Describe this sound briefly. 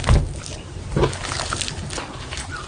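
A knife cutting through raw meat and fat on a wooden board: wet slicing and tearing with knocks of the blade on the board.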